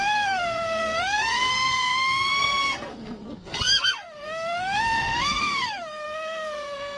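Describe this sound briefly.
FPV quadcopter's brushless motors whining, the pitch rising and falling with the throttle.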